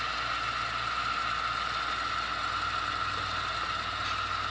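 HO scale model freight train running past at a steady speed: a faint, even mechanical hum with a steady high whine.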